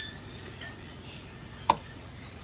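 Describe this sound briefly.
Scattered knocks and clinks of a pot and spoon against a metal roasting pan as thick sausage-and-vegetable gravy filling is scooped in and stirred, over a steady low hum.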